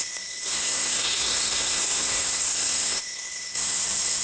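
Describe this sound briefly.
Vertical bandsaw cutting a thick aluminium plate: a steady high-pitched hiss and whine from the blade, with a few short breaks.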